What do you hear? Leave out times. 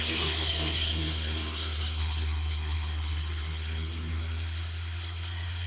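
Loaded Mitsubishi Fuso diesel truck's engine droning as it climbs away up a wet grade.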